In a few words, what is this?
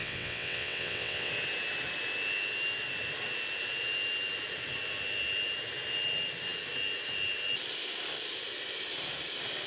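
hand mixer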